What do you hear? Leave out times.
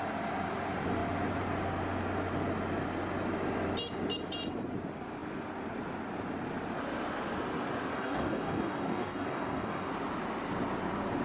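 Motor grader's diesel engine running steadily under load as the grader spreads gravel.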